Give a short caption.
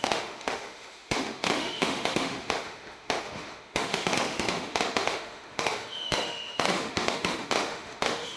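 Fireworks display: a fast, unbroken string of bangs and crackling pops from aerial shells bursting overhead.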